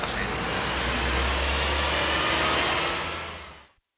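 A low, steady rumble with a hiss over it, after a few light clicks at the start. It fades out to silence just before the end.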